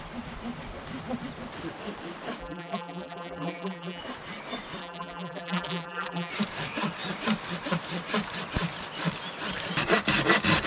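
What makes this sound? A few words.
pruning saw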